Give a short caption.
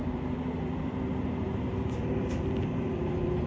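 Diesel railcar heard from inside the cabin as it pulls away from a station.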